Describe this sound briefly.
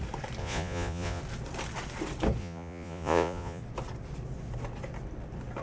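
Hands opening a sealed trading-card hobby box: faint rustling and scraping of cardboard and wrapping, with a few short clicks and taps.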